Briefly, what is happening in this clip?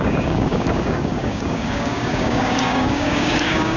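Several BMW 3 Series race cars passing in a close pack, engines revving up and down through the corner and accelerating away.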